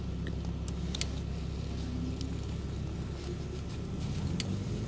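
Inside a LiAZ 5292.67 city bus under way: a steady low engine and road drone with a few light rattles, growing louder near the end.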